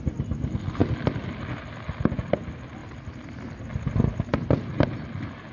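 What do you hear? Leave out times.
Fireworks display.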